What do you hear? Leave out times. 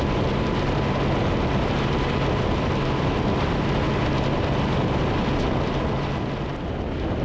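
Triumph Tiger 1200's three-cylinder engine running steadily at road speed under heavy wind rush on the microphone.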